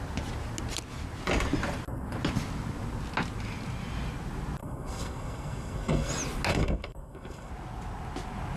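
Interior doors of a 1998 Fleetwood Prowler Lite travel trailer being handled: a series of latch clicks and knocks, with the two loudest close together about six and a half seconds in.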